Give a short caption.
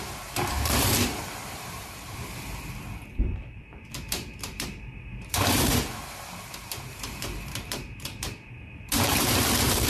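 Olivetti Tetractys electromechanical printing calculator, running without its body, working through calculations. Clusters of light key clicks alternate with short bursts of clattering as the motor-driven mechanism cycles and prints, about eight bursts in all.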